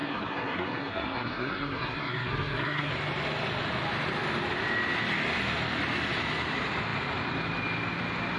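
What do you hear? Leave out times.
Steady road traffic passing close by: engines and tyre noise of vehicles going past one after another.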